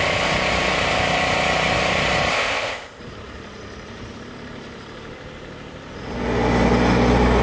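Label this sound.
tractor engine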